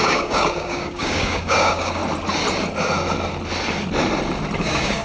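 Norco Range A1 mountain bike rolling over a dirt trail, its tyres, chain and parts rattling and ticking, with the rider's heavy rhythmic breathing.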